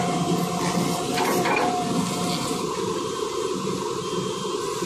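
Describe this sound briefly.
Hyundai Robex 215 tracked excavator's diesel engine running steadily as it works, with a few sharp knocks along the way.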